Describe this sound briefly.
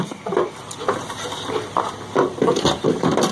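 A camo-patterned metal toolbox being handled and opened: a string of irregular clicks, knocks and short metallic clanks from its handle and lid, some with a brief ring.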